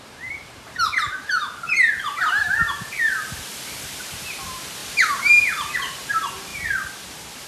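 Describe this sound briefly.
Pied currawongs calling.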